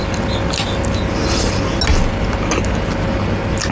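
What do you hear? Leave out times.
Close-miked eating sounds of a person chewing pelmeni.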